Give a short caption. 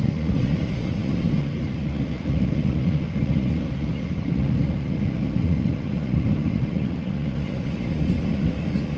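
A vehicle on the move gives off a loud, steady engine and road rumble.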